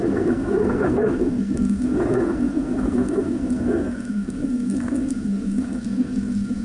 Latvia, Naujene, watchrower's grounding cable
contact microphones on watchtower's grounding cable...some hum, some wind and radio (again)
13 October 2012, 15:10